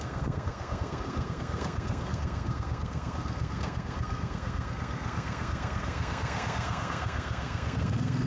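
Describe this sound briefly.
Suzuki Boulevard C50's 805cc V-twin engine running while riding.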